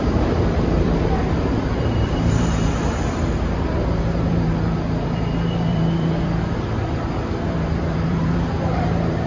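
New York City subway train running along the station platform: a steady rumble with a low motor hum, and a couple of brief faint high squeals.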